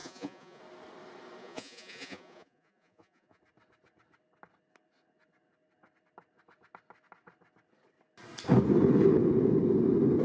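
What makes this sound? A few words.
forging equipment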